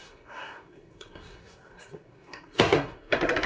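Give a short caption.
Close-up mouth sounds of someone licking rice and curry off their fingers after eating by hand: short wet sucks and smacks.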